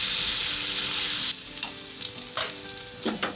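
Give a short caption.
Pork.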